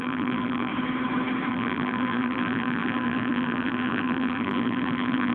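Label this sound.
combine harvester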